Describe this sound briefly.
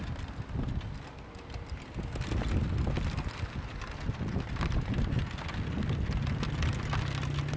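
Steady rain falling, with many close drops ticking against the roof tiles and window, over a low rumble.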